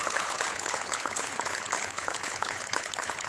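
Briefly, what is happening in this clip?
Audience applauding: many people clapping at once, a dense steady patter.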